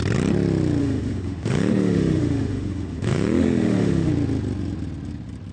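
Motorcycle engine revved three times. Each rev climbs quickly in pitch and then winds down slowly, and the sound fades out near the end.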